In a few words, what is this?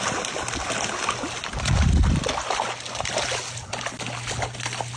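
splashing water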